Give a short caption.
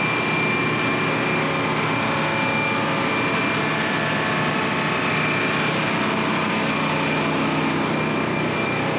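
A machine running steadily with a low hum and a steady high whine over it, unchanged throughout.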